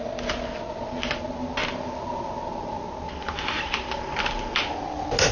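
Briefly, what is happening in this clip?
A string of short, irregular clicks and knocks.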